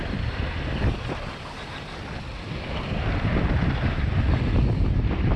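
Wind buffeting a helmet camera's microphone as a downhill mountain bike descends a dirt trail at speed, mixed with tyre noise on the dirt and short knocks and rattles from the bike over bumps. It gets louder from about halfway through.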